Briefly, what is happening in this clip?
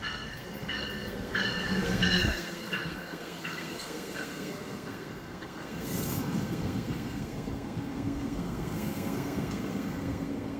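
Exo commuter train of bilevel coaches pulling into the platform and coming to a stop.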